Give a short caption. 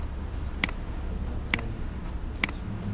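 Computer mouse clicking.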